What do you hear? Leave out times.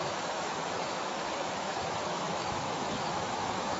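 Distant combine harvesting corn, heard as a steady, even hiss with a faint low hum.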